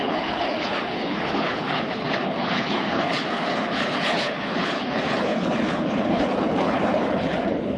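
Avro Vulcan bomber's four Rolls-Royce Olympus turbojets, loud and continuous as the delta-wing jet passes low and climbs away. A high whine fades in the first second, then the jet roar crackles through the rest.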